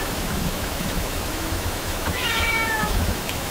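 A domestic cat meowing: the tail of a short high meow right at the start, then one clear meow about two and a half seconds in. Each call falls slightly in pitch.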